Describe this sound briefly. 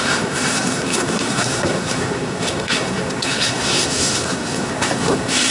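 Pages of a paper instruction booklet being turned by hand: quiet rustling and page flips, with a few sharp ticks of paper.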